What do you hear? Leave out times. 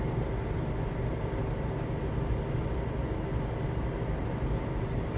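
Peterbilt 359 truck's diesel engine and drivetrain running steadily under way, a low rumble heard from inside the cab.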